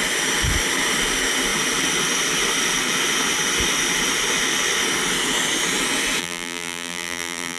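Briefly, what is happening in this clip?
LEXIVON LX-770 butane soldering iron burning on its highest setting: a faint, steady hiss of the gas flame.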